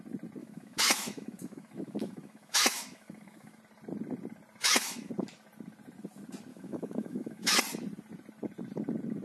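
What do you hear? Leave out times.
A&K M4 airsoft electric gun firing single shots through a chronograph for a muzzle-velocity test.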